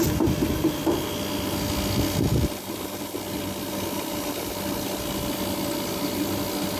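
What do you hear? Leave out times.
Mid-1980s Fedders 4000 BTU window air conditioner running steadily, its Rotorex rotary compressor and fan giving an even hum with a clear steady tone; the compressor sounds healthy.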